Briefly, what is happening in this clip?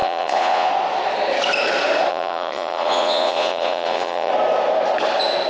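Pickleball paddles hitting a plastic pickleball again and again through a rally, sharp pops several of which ring with a short high ping. Beneath them runs the steady din of a busy indoor hall.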